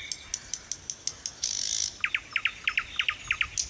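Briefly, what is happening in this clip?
Nightingale singing a varied phrase. It opens with short whistles.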